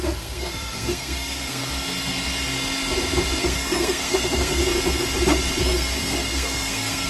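Creality Ender-3 V3 SE 3D printer printing: its stepper motors whir in short, changing tones as the printhead moves over the bed, over a steady fan hum.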